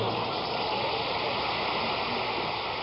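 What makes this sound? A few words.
audience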